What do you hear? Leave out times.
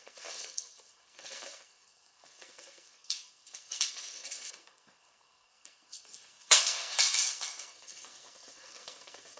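A steel tape measure being pulled out and handled, making bursts of rattling and clicking.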